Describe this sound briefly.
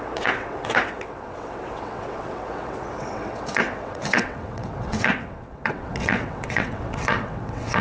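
Kitchen knife slicing onions on a wooden cutting board.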